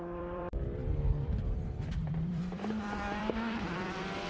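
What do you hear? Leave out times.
Rally car engines at full throttle, the note climbing and dropping through a run of quick upshifts as each car accelerates past.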